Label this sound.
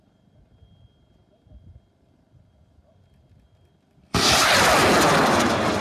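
rocket motor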